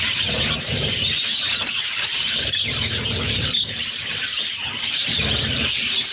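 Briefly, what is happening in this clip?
Budgerigar chicks making continuous high-pitched begging calls, the call of hungry chicks being fed by the mother budgie.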